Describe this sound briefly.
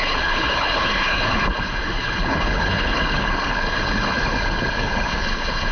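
Cabin noise of a US Coast Guard MH-65 Dolphin helicopter in flight with the side door open: steady turbine and gearbox whine over the rotor noise.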